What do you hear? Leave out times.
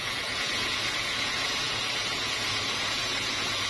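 Band sawmill running steadily, its blade and drive whirring as a teak log is sawn.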